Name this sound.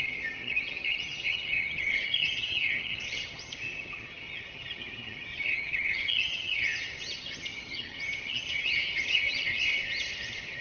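bird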